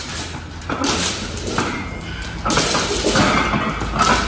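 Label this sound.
weightlifter grunting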